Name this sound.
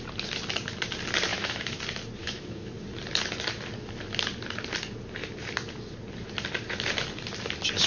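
baby wipes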